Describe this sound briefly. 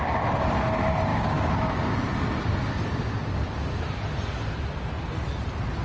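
Low, steady road and engine rumble of a car driving along a city street.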